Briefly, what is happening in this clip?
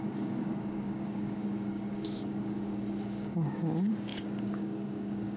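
A steady low hum made of a few held tones.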